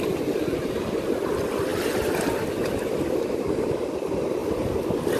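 Steady wash of small waves at the water's edge, with wind buffeting the microphone, and a brighter hiss of surf near the end.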